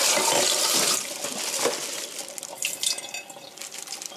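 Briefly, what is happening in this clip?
Kitchen tap running into a stainless steel sink, the water splashing over raw chicken pieces as they are rinsed by hand.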